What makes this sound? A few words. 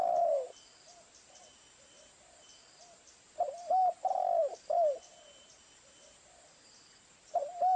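dove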